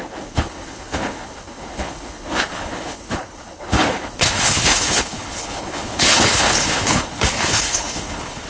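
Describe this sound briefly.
A series of about fifteen sharp, irregular knocks and cracks, spaced unevenly.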